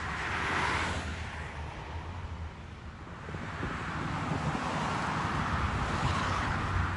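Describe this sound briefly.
Road traffic on a multi-lane road: cars and fire trucks driving past.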